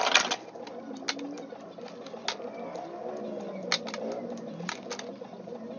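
Industrial sewing machine running in a short loud burst at the start, then stopping. After that come scattered small sharp clicks as the threads are snipped and the work is handled.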